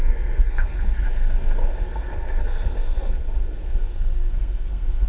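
Underwater sound from the camera: a steady, low muffled rumble of water with scattered faint clicks.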